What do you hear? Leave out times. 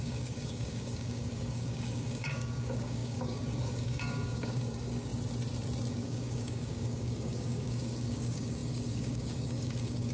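Sliced onions and garlic sizzling steadily in hot oil in a large metal pot.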